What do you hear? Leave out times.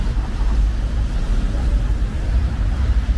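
Steady city street traffic noise: cars passing on the road with a continuous hiss and a heavy, constant low rumble.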